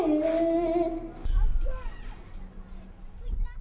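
A child's voice holding one sung note for about a second and a half, then a low rumble with faint children's voices.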